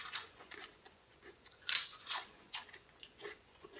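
Pringles potato crisps being chewed with a full mouth: irregular sharp crunches, the loudest couple about two seconds in.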